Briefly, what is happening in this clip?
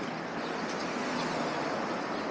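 Steady road traffic noise from passing cars on a busy city street, an even rushing hiss with no distinct horns or impacts.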